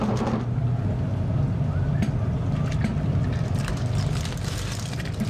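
Water sounds from a kitchen pot: clams boiling in water, and the clams with their cooking liquid poured from a saucepan and splashing into a large pot of broth. A steady watery noise runs throughout, with a few sharp clicks.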